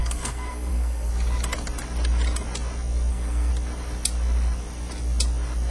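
Scattered light clicks at irregular intervals over a steady low hum that swells and fades about once a second.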